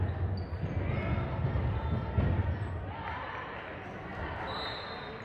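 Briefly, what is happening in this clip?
Basketball game in a gym: spectators talking and a basketball dribbling on the hardwood floor.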